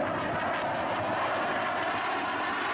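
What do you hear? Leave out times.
Saab 35 Draken jet fighter's afterburning turbojet flying overhead: a steady rush of jet-engine noise with a sweeping, phasing tone that shifts as the aircraft moves across the sky.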